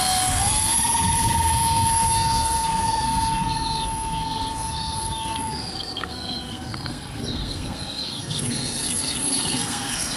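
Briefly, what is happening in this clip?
Electric ducted fan of a 3D-printed JRM-01 RC jet whining at high throttle through take-off and flight.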